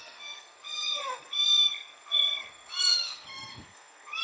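Young kittens meowing over and over, high-pitched calls that rise and fall, about one every half second, as they beg for a bottle of milk held just out of reach.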